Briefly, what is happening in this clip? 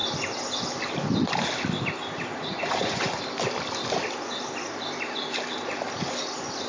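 A hooked black bass splashing and thrashing at the surface of the water as it is played in toward the shore.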